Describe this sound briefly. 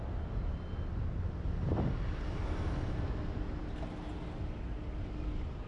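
Rumble of wind and road on an action camera's microphone while riding a bike through city traffic.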